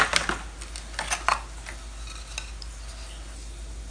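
Light clicks and taps of a wooden table tennis blade being handled and lifted out of its box tray, mostly in the first second and a half, then only a faint steady room hum.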